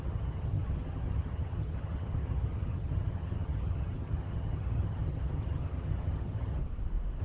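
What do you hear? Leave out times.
Steady wind buffeting on the microphone.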